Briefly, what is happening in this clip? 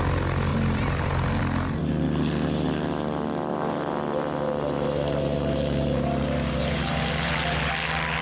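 Dornier Do 27's propeller piston engine at takeoff power on a grass takeoff run.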